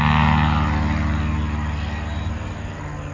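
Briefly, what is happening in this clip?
Ultralight aircraft's engine and propeller droning in flight.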